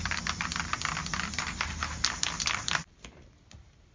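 Aerosol spray paint can spraying, a steady hiss with a rapid, irregular crackle of clicks, cutting off suddenly about three seconds in.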